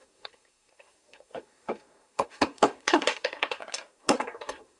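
A run of sharp clicks, taps and knocks as the battery's removed lid is turned over with its loose screws, sparse at first and busiest from about two and a half seconds in.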